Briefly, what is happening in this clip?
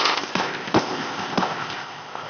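Display fireworks, aerial shells and cakes, bursting overhead in an irregular series of about a dozen sharp bangs, each trailing off in an echo.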